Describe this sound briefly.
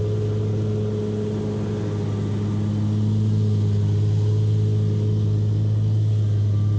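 Zero-turn riding mower engine running steadily while mowing.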